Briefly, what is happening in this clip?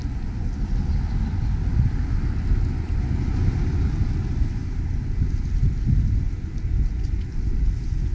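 Wind buffeting the microphone: a loud low rumble that swells and eases in gusts.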